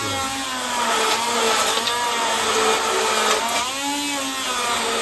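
Handheld electric immersion blender running in a pot, emulsifying melted beeswax and oil with chamomile rose water into a cream; its motor whine wavers up and down in pitch as it works through the mixture.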